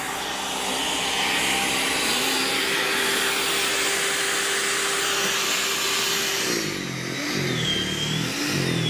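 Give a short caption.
Corded electric snow thrower running.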